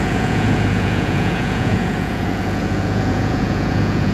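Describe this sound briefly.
Fishing boat's engine running steadily, a deep even hum that holds unchanged throughout.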